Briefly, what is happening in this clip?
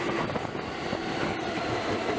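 New York City subway train pulling into the station close by, its wheels clacking over the rail joints under a steady rumble.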